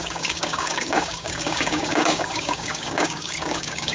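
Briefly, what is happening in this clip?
Water trickling steadily through a miniature waterfall made of PVC pipe.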